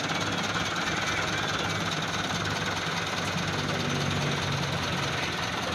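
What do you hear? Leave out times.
Massey Ferguson 385 tractor's diesel engine idling steadily.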